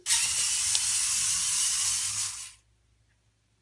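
VEX robot's electric drive motors and gears whirring as it drives forward for about two and a half seconds, then cutting off suddenly as the program halts it.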